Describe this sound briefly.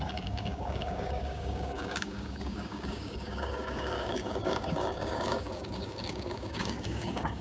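Model steam locomotive running slowly along the track: a steady motor hum from the mechanism, with occasional clicks.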